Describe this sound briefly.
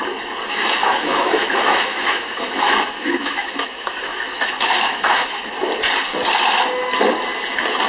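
Water splashing in irregular short bursts as African elephants drink at a waterhole, drawing water into their trunks and pouring it into their mouths.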